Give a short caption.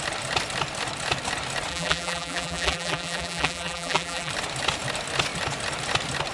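Vintage stationary engine with twin flywheels running: a steady mechanical clatter.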